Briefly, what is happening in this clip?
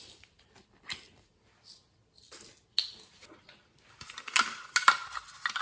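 Hands handling small plastic toy containers: a run of sharp plastic clicks, taps and brief rattles as they are opened and shaken, with glitter and sequins tipped out into a glass dish.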